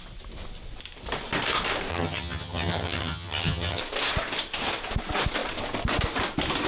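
Paper shopping bag rustling and crinkling as it is handled and unpacked, starting about a second in, with a few soft thumps in between.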